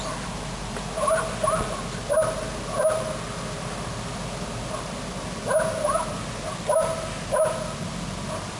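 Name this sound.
peacock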